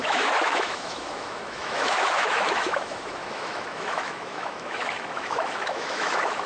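Water washing in swells, about five surges with no pitch to them, the first the loudest.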